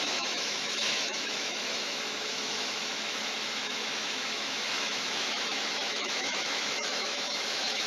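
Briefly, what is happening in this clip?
Three-phase industrial vacuum cleaner running steadily, its motor humming as the floor nozzle sucks up water from the floor.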